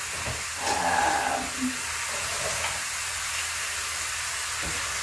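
Pork chops sizzling in a cast-iron skillet just after being flipped: a steady frying hiss, with a couple of faint knocks.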